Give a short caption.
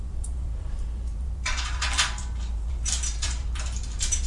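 Small bolts, nuts and a short edge guide clinking and rattling in hand as they are fitted to a folding steel welding table.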